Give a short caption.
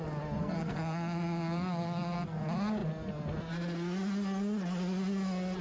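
Stock Yamaha YZ125's 125cc single-cylinder two-stroke engine running at high revs under load while riding. Its pitch dips briefly and climbs straight back up again and again as the throttle and gears change.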